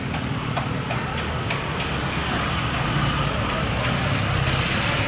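A steady low motor rumble, with a few light clicks scattered through the first half.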